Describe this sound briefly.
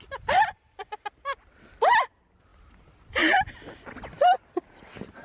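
A woman laughing hard in breathy bursts.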